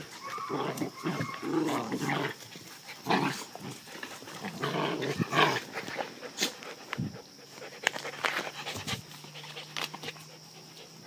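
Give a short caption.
Puppies play-fighting, with short, irregular bursts of growling and yapping throughout.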